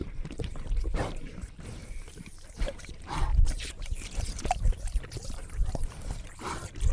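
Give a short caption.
Several St Bernards lapping and slurping water from a running garden hose nozzle held at their muzzles: many quick, wet laps over the trickle of the water.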